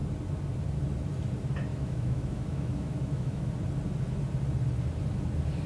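Steady low hum and rumble of room tone in a large hall during a standing moment of silence, with a faint short sound about one and a half seconds in.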